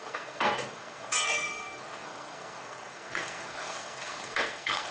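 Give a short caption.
A metal ladle scraping and clinking against an earthenware pot as shallots, garlic and masala are stirred while frying, over a steady sizzle.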